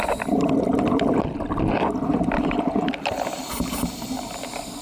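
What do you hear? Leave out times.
Scuba diver breathing through a regulator underwater.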